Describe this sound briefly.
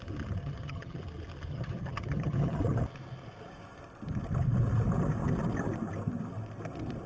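Underwater sound of a scuba diver's regulator.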